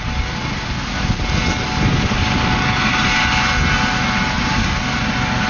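Helicopter running on the ground after landing: a steady whine over a low, uneven beating of the rotor. It grows louder about a second in.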